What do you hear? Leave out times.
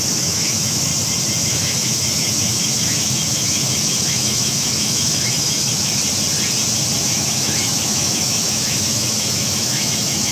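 Steady high-pitched drone of a summer cicada chorus.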